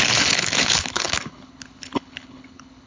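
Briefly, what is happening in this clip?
Clear plastic packaging bag crinkling as hands pull it open and work the boxed squishy out.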